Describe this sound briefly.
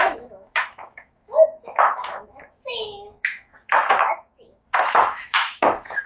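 A child talking in short bursts, mixed with handling noise as a small cardboard box is opened.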